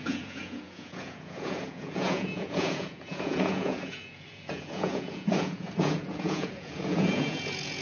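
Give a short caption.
A crisp slab of puffed rice set in jaggery crackling and crunching as a hand-pushed roller with disc blades cuts it into bars.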